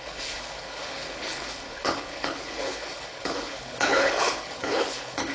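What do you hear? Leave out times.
A metal spatula scraping and stirring around a metal cooking pot while minced aromatics and turmeric fry in oil with a low sizzle. Short scrapes come one after another.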